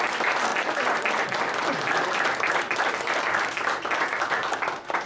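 A small audience applauding with hand claps, thinning out and stopping near the end.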